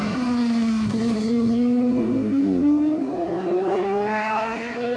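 Lexus LFA's 4.8-litre V10 accelerating hard: after a brief dip about a second in, the engine note climbs steadily in pitch for about four seconds as the car pulls away.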